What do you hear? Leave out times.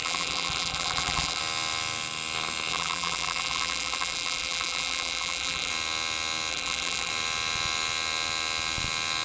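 AC/DC TIG welder (Topgun 215E) running an AC arc along aluminium: a loud, steady electric buzz with a hiss over it, held without a break through a long weld bead.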